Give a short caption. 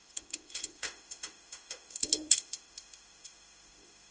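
Budgerigar bathing in a shallow dish of water.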